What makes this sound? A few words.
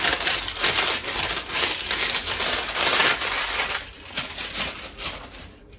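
plastic wrapping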